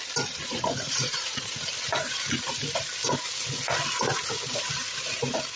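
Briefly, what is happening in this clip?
A plastic spatula stirring and knocking irregularly against a stainless steel pot, over vegetables sizzling in hot oil.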